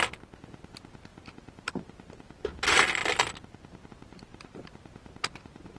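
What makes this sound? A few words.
metal clinking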